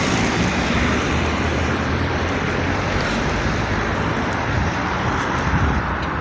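Road traffic: cars driving past on a town street, a steady hiss of tyres and engine noise.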